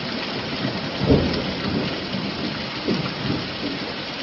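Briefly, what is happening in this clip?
Steady rain falling.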